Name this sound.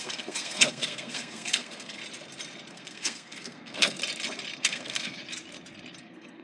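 crossing barrier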